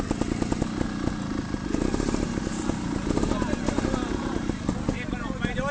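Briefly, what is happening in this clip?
Trials motorcycle engine running close to the microphone at low revs, with throttle blips and occasional knocks as it picks its way over rough ground.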